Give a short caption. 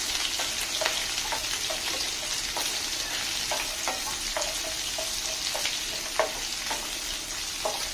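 Small onions (shallots) sizzling steadily in hot groundnut oil as they are sautéed. A wooden spatula scrapes and knocks against the pan at irregular intervals while they are stirred.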